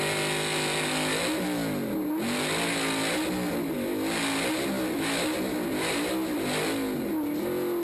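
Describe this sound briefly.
Off-road truck's engine revving up and down again and again under throttle, over a steady rushing noise of wind and dirt.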